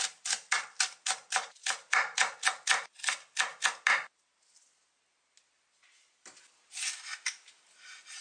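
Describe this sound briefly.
Chef's knife chopping on a wooden cutting board.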